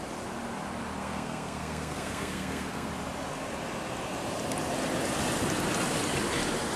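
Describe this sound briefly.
Expressway traffic: heavy trucks and cars passing, with truck engines running low and a steady rush of tyre noise.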